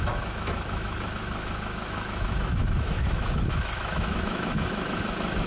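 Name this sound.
vehicle engine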